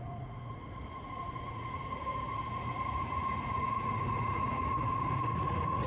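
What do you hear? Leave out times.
Fukuoka City Subway 2000N-series train pulling out of the station: the inverter-driven traction motors give a steady high tone and several whines that climb in pitch as it accelerates, with the cars rumbling past and the sound fading as the train runs into the tunnel.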